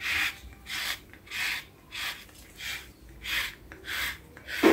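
Lemon peel being zested on a fine rasp grater: faint, regular scraping strokes of the peel across the blade, about one and a half a second.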